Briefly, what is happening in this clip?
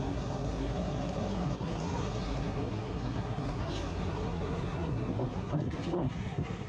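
Steady low hum of a moored fishing boat's diesel engine running at idle.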